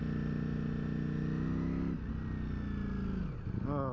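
Ducati Streetfighter V4S's V4 engine under way, its pitch climbing steadily as it pulls for about two seconds. The pitch then drops sharply, and it sinks further near the end as the bike slows for a bend.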